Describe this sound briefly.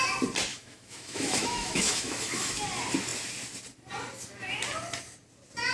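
Children's voices chattering and calling in the background of a room.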